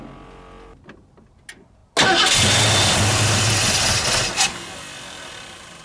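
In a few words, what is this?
car engine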